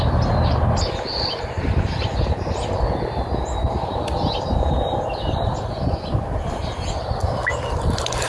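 Small birds chirping now and then, short high calls, over a low outdoor rumble that drops off about a second in.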